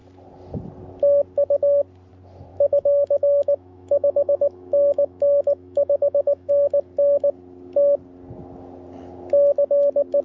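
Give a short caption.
Morse code (CW) keyed as short and long tones of about 600 Hz from a QRP ham radio transceiver on 17 metres, over a steady low hum.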